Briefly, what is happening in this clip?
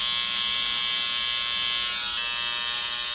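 Electric hair clippers running with a steady buzz while tapering the hair at the side of the head. The tone shifts slightly a few times as the blade works through the hair.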